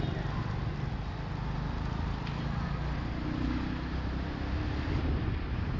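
Street traffic and motorbike engine noise heard from a moving motorbike, with wind rumbling on the microphone. It is a steady low rumble with no single event standing out.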